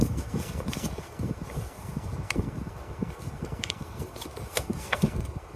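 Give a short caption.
Rustling and soft knocks as a Coach Riley Top Handle 22 handbag in signature chambray is handled.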